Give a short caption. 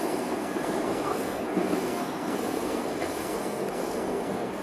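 Running noise heard from inside a Metrowagonmash 81-740.4/741.4 "Rusich" metro car under way: a steady rumble of wheels on rails.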